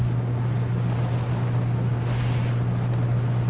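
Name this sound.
electrical hum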